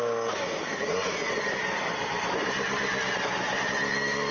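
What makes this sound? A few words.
car engine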